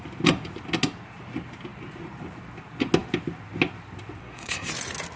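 Scattered small clicks and taps of hands working the fittings and connectors on a fuel pump seated in the tank's access opening, with a brief scraping rustle near the end.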